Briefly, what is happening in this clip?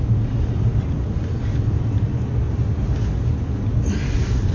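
A steady low rumble.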